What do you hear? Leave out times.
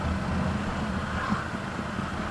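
Motorcycle engine running steadily at low road speed, a low rumble mixed with wind and road noise.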